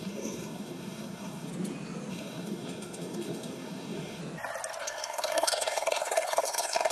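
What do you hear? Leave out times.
Wire whisk beating a runny egg-and-milk mixture in a glass bowl.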